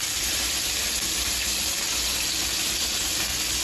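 Sliced bell peppers and onions sizzling steadily in oil in a pan.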